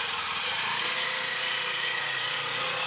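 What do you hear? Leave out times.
Kawasaki Ninja 400 parallel-twin engine, close by. It pulses at low revs.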